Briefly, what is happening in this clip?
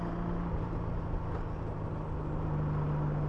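Honda Gold Wing motorcycle engine running steadily under way, with wind and road noise.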